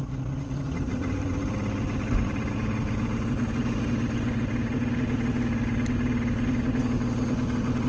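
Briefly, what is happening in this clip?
Boat outboard motor running steadily at trolling speed.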